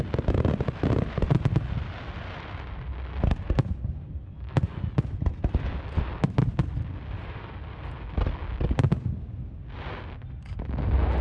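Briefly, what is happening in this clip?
Fireworks display.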